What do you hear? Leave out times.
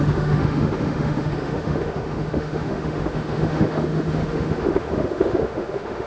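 Vehicle engine droning steadily under rushing wind buffeting the microphone, heard from the moving vehicle.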